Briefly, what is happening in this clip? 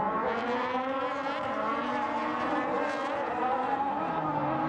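Several autocross race cars' engines revving on a dirt track, their pitches overlapping and rising and falling as the cars accelerate and lift through the corners.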